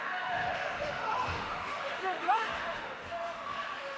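Ice hockey arena during a stoppage in play: voices and calls echo around the rink, with a few dull thuds.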